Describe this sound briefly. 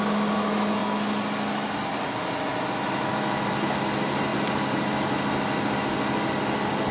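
Motor-driven multi-disc rotor of a coil-generator test rig spinning at speed: a steady whirring hum over an even hiss.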